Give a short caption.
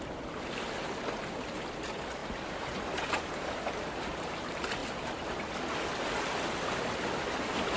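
Ocean surf.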